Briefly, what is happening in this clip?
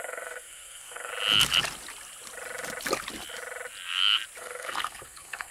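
Frogs calling in a forest.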